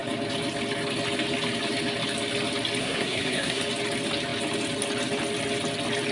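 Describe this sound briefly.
Noodle broth boiling in a wide stainless-steel wok on a gas stove: steady bubbling and hiss, with a low steady hum underneath.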